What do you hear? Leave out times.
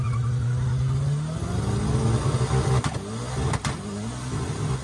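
Turbocharged car engine heard from inside the cabin, pulling hard under full throttle.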